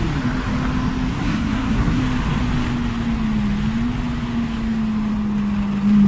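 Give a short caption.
Lexus IS200's 1G-FE 2.0-litre straight-six heard from inside the cabin while driving.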